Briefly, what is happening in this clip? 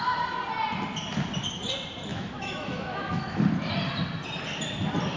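Floorball play in a large hall: sticks clacking on the plastic ball and on the court floor and players' shoes on the court, in frequent short sharp clicks, with players' voices calling out and echoing.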